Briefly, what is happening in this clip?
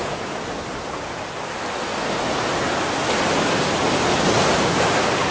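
Rushing water.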